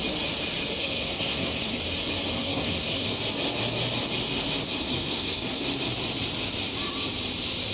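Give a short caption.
Chorus of summer cicadas: a loud, steady high-pitched buzz with a fast pulsing.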